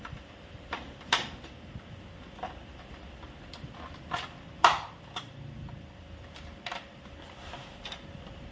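Clicks and knocks of an Epson L3210 printer's plastic casing being handled and its cover worked loose, irregular, with one louder knock about four and a half seconds in.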